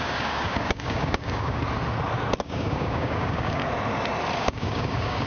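Aerial firework shells bursting in a rapid barrage: a continuous din broken by about half a dozen sharp bangs.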